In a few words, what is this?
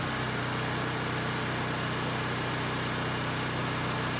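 generator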